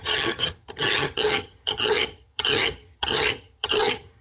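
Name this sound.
metal file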